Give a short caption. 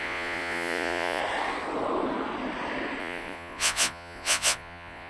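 JR Hokkaido H100 diesel railcar running past at a distance, a broad rumble that swells and sags.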